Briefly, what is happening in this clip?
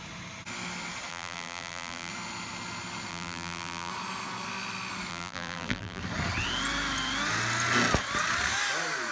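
Electric drill boring a new hole through a steel seat bracket.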